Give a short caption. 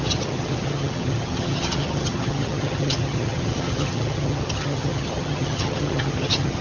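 Rack-O paper cards being slid one at a time off a deck on a wooden tabletop.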